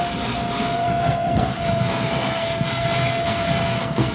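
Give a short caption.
Ferrex F-WDV30P 1200 W wet-and-dry vacuum cleaner running, its hose nozzle sucking up water from a stainless steel sink, with a steady motor whine over a rushing noise.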